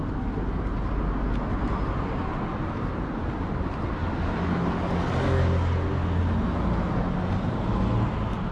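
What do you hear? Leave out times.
Road traffic beside the pavement.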